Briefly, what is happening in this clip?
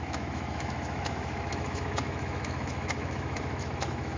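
Used rice transplanter's engine running steadily, with frequent light clicks over the drone.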